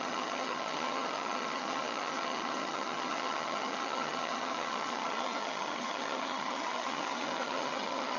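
Small homemade turbocharger jet engine running steadily, a constant rushing noise with a faint whine that holds the same pitch and level throughout.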